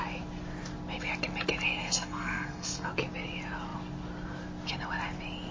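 A woman whispering softly, her words breathy and faint, over a steady low hum.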